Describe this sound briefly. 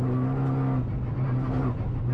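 Renault Clio Rally5's turbocharged three-cylinder engine under hard load, heard from inside the cabin, holding a steady high note that dips briefly a few times, over road noise.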